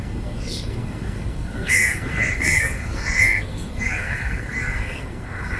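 A bird calling in a run of short, repeated calls, about six of them from two seconds in onward, over a steady low rumble.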